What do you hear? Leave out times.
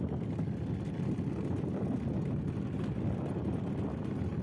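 Scooter engine running steadily while riding.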